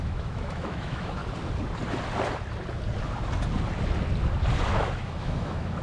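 Wind buffeting the microphone with a steady low rumble, over small waves washing onto a sandy shore; two louder washes swell up about two and a half and four and a half seconds in.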